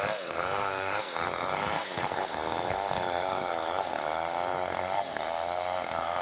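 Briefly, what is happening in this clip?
Stihl 070 two-stroke chainsaw running at full throttle under load, ripping a log lengthwise into slabs, its pitch wavering up and down as the chain bites.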